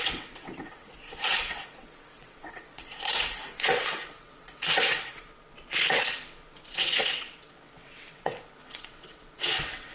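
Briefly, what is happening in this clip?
Chef's knife slicing and dicing crisp fennel on a wooden cutting board.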